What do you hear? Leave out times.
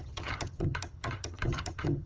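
Pencils drummed on a classroom table in pen-beat style.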